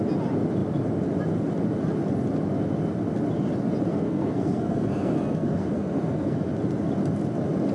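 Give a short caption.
Steady engine and airflow noise heard inside an airliner cabin as the plane taxis, an even low drone that does not change.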